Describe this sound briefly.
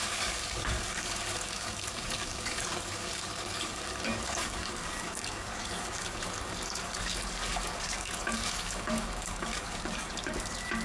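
Broth poured in a steady stream from a plastic measuring jug into a hot pot of browned vegetables, splashing and sizzling. A wooden spoon stirs, knocking against the pot now and then.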